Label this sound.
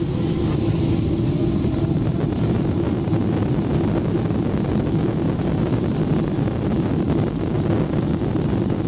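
jet airliner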